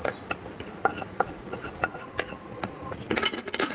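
A metal spatula scraping and clinking against the rim of a pan as dal is scraped out into an aluminium pressure cooker. Near the end comes a louder run of metal clatters as the cooker's lid is fitted.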